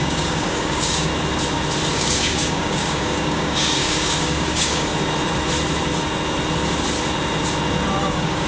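Cummins ISL-G natural-gas engine of an Orion VII NG CNG transit bus running, heard from inside the passenger cabin as a steady drone. Short hisses come through it several times.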